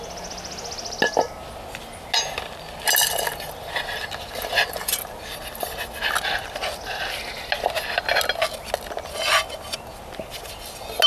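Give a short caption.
Metal camp cookware clinking and knocking.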